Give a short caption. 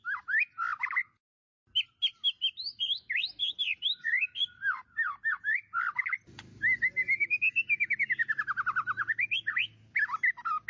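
White-rumped shama (murai batu) singing loudly in phrases of rapid, sliding whistled notes.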